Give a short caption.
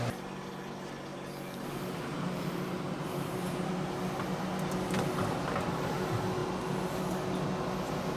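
Steady electric motor hum from a kitchen machine, with light clicks and clatter.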